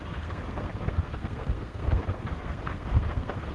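Strong gusty wind buffeting the microphone in a heavy, uneven rumble, over the steady wash of waves breaking on a sandy lake shore.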